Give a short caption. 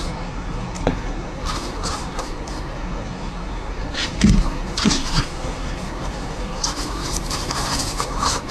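Hand work at a bench.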